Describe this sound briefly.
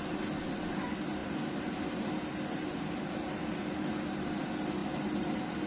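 Chicken wings and potatoes simmering in curry sauce in a frying pan, a steady sizzling and bubbling over a constant low hum.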